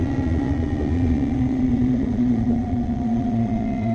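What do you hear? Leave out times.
Rushing airflow over a glider on its final approach with the air brakes out, with a steady whistle that slowly falls in pitch.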